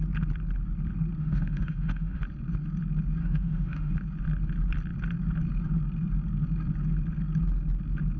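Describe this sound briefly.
Wind rushing over the microphone of a camera mounted on a moving mountain bike, mixed with the tyres' rolling noise: a loud, steady rush.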